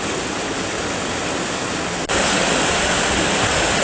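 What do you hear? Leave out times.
A steady hiss of water.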